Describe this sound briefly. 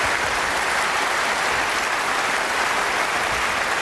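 Large audience applauding steadily, a dense even clatter of many hands clapping at once.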